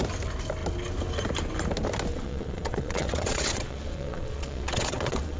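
Plastic-wrapped meat packages being handled over a wire shopping cart: crinkling of the plastic film and light clatter in several irregular bursts, the loudest near the start and near the end, over a steady low hum.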